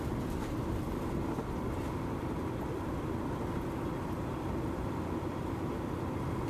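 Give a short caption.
Steady road and engine noise heard from inside a car's cabin as it moves through traffic.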